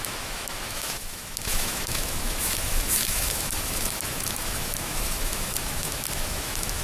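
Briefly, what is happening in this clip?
Wood campfire crackling, with frequent sharp pops and snaps from the burning logs over a steady hiss.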